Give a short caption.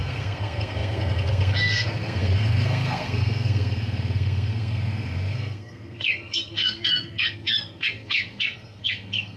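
Long-tailed shrike (pentet) singing.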